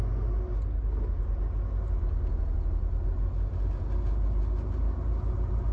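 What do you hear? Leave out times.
Semi truck's diesel engine running steadily while driving, with tyre and road noise.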